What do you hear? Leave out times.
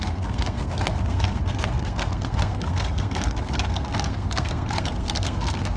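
Hooves of a mounted escort and carriage horses walking on pavement.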